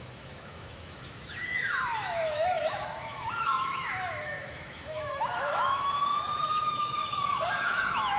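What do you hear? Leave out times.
Coyote mom/pup serenade played on a predator call.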